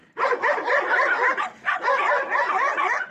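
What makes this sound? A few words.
dog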